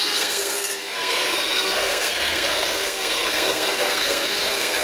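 Electric hand beater running on high with a high, steady motor whine, its beaters churning butter and crunchy peanut butter in a glass bowl.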